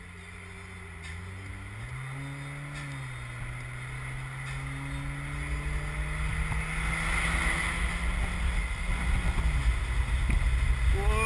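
Car engine pulling through the gears as the open-top convertible gathers speed: the engine note drops at a gear change about one and a half seconds in, climbs slowly, then changes again near the end. Wind and road noise grow steadily louder as speed rises.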